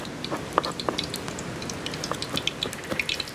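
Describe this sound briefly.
Hot oil sizzling and crackling in a wok, with many small sharp pops.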